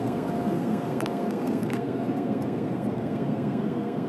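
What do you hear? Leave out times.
Automatic car wash machinery heard from inside the car.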